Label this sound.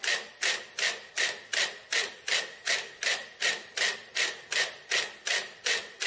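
metronome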